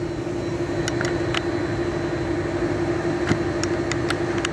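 Steady machine hum carrying one steady tone, from a powered-up CNC milling machine, with a few light clicks scattered through it, several in the second half.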